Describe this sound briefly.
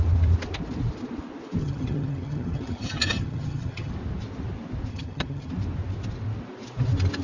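Light scattered clicks and rustles of gloved hands working potting soil and pebbles in a glass planter, over a low hum that comes and goes.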